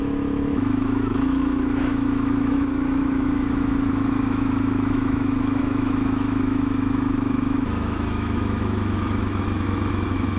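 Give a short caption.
Suzuki DR-Z400E's single-cylinder four-stroke engine running steadily while riding.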